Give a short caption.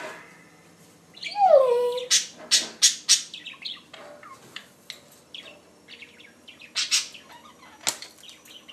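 Budgerigar chirping and twittering in short scattered bits, among sharp clicks and taps as it pecks at a small ring toy.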